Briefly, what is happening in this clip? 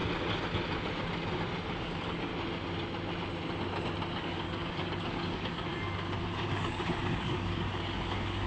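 Crawler bulldozer's diesel engine running steadily under load while it pushes soil with its blade, with the steel tracks clattering.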